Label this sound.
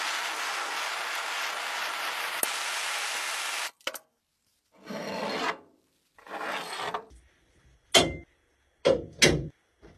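filing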